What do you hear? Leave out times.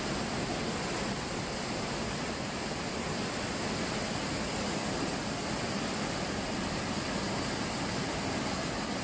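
Fast, muddy floodwater rushing in a swollen river: a steady rushing noise. It steps louder and quieter at several cuts.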